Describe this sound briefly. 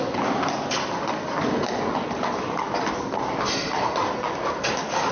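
A harness racehorse's shod hooves clopping on a concrete floor as it is led, in uneven strikes over a steady background din.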